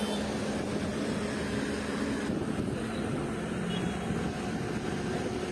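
Mobile crane's diesel engine running steadily, with a constant low hum.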